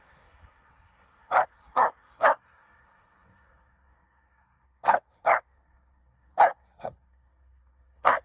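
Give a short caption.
Small white dog barking.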